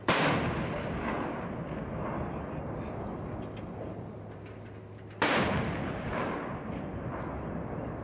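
Artillery salute: ceremonial guns firing blank rounds, two volleys about five seconds apart. Each is a sudden loud bang followed by a long echoing tail that slowly dies away.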